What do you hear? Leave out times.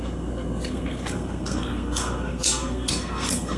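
A person chewing a mouthful of chicken noodle soup close to the microphone, with scattered light clicks and knocks of a utensil against the dishes. A steady low hum runs underneath.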